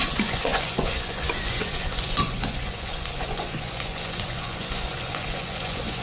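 Duck meat sizzling and frying in its own rendered fat in an iron kadai on a full flame: a steady hiss, with a few sharp clinks of a metal slotted spoon against the pan.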